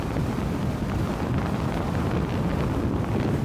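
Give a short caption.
Wind blowing across the microphone: a loud, steady rush of noise, heaviest in the low end.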